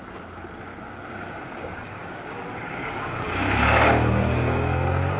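Street traffic: a car and a motor scooter pass close by, the noise swelling to its loudest about three and a half seconds in, followed by a steady low engine hum as they go past.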